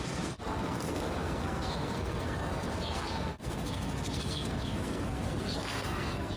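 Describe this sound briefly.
Birds chirping now and then over a steady outdoor rumble, which drops out for a moment several times.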